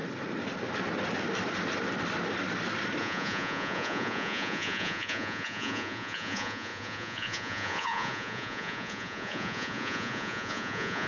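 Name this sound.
fire engine siren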